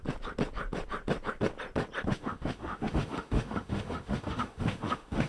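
A rapid, uneven string of breathy puffs, about seven or eight a second, from a person blowing up an air mattress by mouth at its valve, in sped-up footage.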